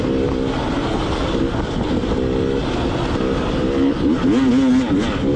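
Enduro dirt bike engine revving, its pitch rising and falling repeatedly as the throttle is worked, over heavy rumble.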